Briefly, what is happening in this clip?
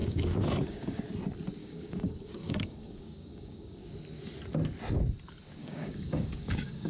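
Scattered knocks and rattles of tackle, the rod and hands against a kayak's hull while a freshly caught fish is handled.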